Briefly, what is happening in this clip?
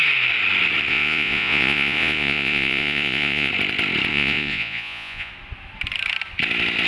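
Hitachi FCG 21EA 21cc two-stroke brush-cutter engine revving up to high speed and held there.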